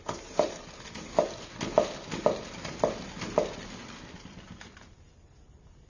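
A plastic spin mop is being spun dry in its bucket's spinner basket, with a run of sharp clicking strokes about twice a second as the handle is pumped. Under the clicks are the whirr of the spinning head and water spattering. The strokes stop about three and a half seconds in and the sound dies away.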